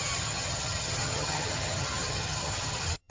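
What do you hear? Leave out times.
5/12-scale live steam locomotive hissing steadily, a high steam hiss over a low rumble with no exhaust beat.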